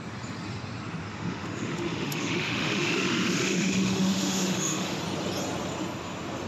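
A motor vehicle passing by, its engine and tyre noise swelling to a peak about three and a half seconds in and then fading away.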